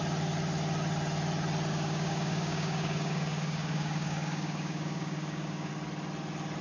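Irrigation well power-unit engine running steadily with a strong low hum, turning the well pump through its PTO shaft; slightly quieter toward the end.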